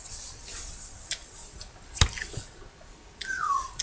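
Pencil writing on paper: faint scratching with a few sharp taps, the loudest a little past two seconds in. A short falling tone near the end.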